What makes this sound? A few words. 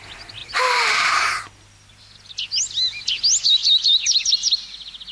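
birds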